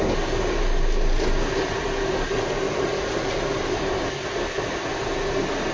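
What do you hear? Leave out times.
Steady engine and road noise inside a moving car's cabin.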